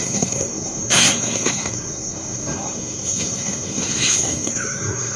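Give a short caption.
Hoe scraping through wet concrete mix in a steel wheelbarrow several times.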